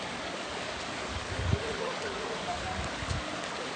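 Shallow river running over rocks: a steady rush of water.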